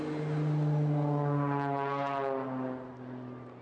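Jet-assisted Pitts Special aerobatic biplane flying past with a steady engine and propeller drone. The drone swells about two seconds in, then fades while dropping slightly in pitch as it passes.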